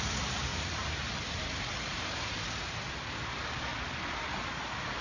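A motorcycle passing close by on the street, its engine loudest at the start and fading as it moves away, over steady traffic noise.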